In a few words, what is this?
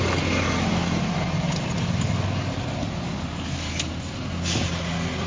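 car engine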